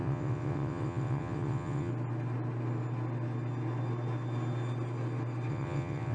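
Bandsaw running with a steady low hum while a glued-up hardwood cutting board is pushed through the blade, trimming off the leftover scrap lip.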